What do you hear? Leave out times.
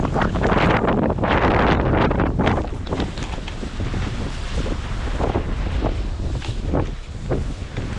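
Wind buffeting the microphone of a skier's camera during a fast descent, with skis scraping through chopped-up snow in repeated surges as the skier turns.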